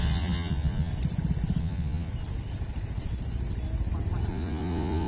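Motor scooter engine running at low speed close by, a faint low pulsing, with a steadier hum rising in about four and a half seconds in. Faint regular high ticks sound over it.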